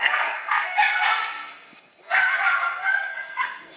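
Small dogs yapping and barking in quick, high-pitched bursts, in two runs, the second starting about halfway through.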